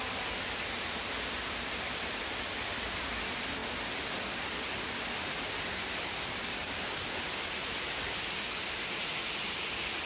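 Man-made waterfall pouring down artificial rock and splashing into a shallow pool below: a steady rush of falling water.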